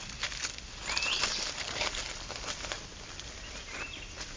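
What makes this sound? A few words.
leaf litter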